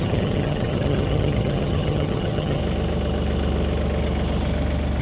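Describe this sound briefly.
Kubota L3010 tractor's diesel engine idling steadily and quietly.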